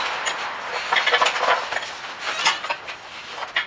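Light metal clinks and knocks of steel parts being handled and set in place on a workshop hydraulic press bed, in scattered groups of short clicks.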